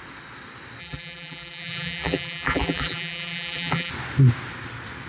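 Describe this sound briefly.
Keystrokes on a computer keyboard, coming in short bursts.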